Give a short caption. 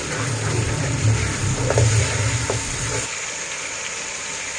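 Green peas sizzling as they fry in hot oil and onion-tomato masala in an aluminium pot, stirred with a wooden spatula.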